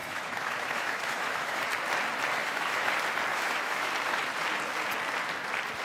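Large theatre audience applauding after a punchline, building up, at its fullest in the middle and easing off near the end.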